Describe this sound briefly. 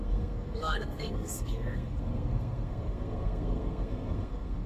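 Minivan driving along a road, heard from inside the cabin.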